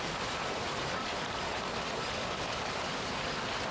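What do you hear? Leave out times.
Scrap-metal shredder plant running.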